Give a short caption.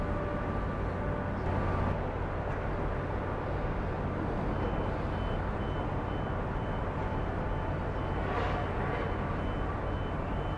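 Steady low drone of the moored ferry's machinery running at the berth.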